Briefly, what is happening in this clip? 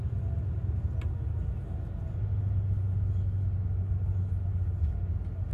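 Engine drone and road rumble heard inside a moving bus, steady and low.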